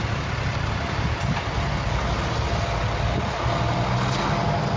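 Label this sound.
truck engine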